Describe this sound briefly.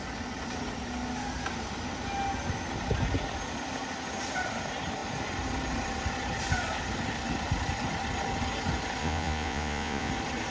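Fire engine's diesel engine running steadily as the truck pulls out, growing a little louder as it moves off, with a few short knocks.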